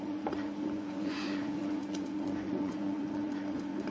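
Eggs cooking under a glass lid in a cast iron frying pan: a faint sizzle and hiss with a few small ticks, over a steady low electrical hum.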